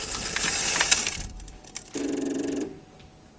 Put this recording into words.
geldzählmaschine, direktmikrophonierung, Vorgang 01, soundmap nrw - sound in public spaces - in & outdoor nearfield recordings